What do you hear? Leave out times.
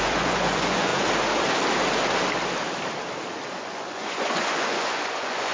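Sea waves washing onto a beach: the surf swells up and dies away.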